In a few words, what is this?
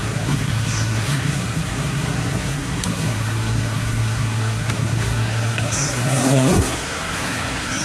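bee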